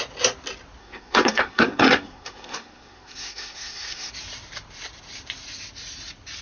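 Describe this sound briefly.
Steel parts of an antique Stanley Bailey bench plane being handled and screwed together with a screwdriver: clusters of metal clicks and scrapes.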